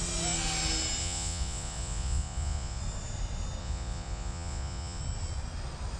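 Small electric RC helicopter, a Blade 130 S in a LEGO Technic body, flying: a high-pitched motor and rotor whine with several tones, loudest about half a second in, then fading as it moves off. A steady low rumble, like wind on the microphone, runs underneath.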